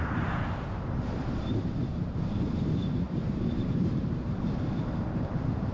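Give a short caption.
Steady road and tyre rumble with wind noise from a car driving along a two-lane highway. Several brief whooshes come from oncoming vehicles passing.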